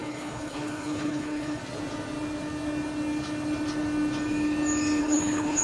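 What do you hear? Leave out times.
Footsteps on a hard floor.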